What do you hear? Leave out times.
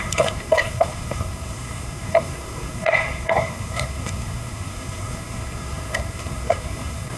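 Large kitchen knife chopping raw fish meat on a wooden cutting board: sharp knocks of the blade striking the board at irregular intervals, some in quick runs of several strokes, a few with a brief ring.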